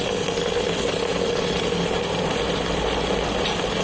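A steady background hum with a constant tone running under it, and one faint tick near the end.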